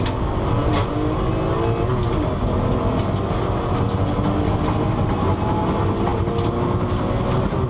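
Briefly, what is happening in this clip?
Engine of a stripped-out BMW E46 race car, heard from inside the cabin, repeatedly revving up and dropping back as the car is driven hard through the gears. Steady road and tyre noise runs underneath, with a few sharp clicks.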